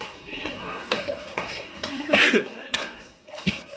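A man coughing and making short voice sounds, with a few sharp knocks scattered through.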